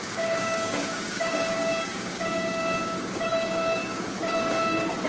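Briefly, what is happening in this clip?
A Philippine National Railways 203-series commuter train passes close by, its wheels clattering on the track.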